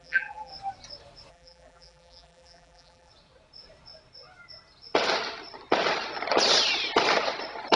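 About six gunshots in quick succession, under a second apart, starting about five seconds in, picked up by a street security camera's microphone. A high, falling cry sounds under the last shots.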